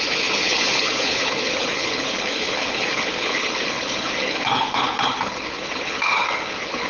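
Oil sizzling steadily in a pressure cooker of fried chicken, onions and spices as yogurt goes in. About five seconds in there are a few sharp clicks of utensils against the pot, and another knock a little after six seconds.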